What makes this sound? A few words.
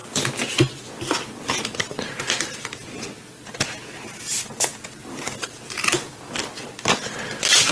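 card wrapper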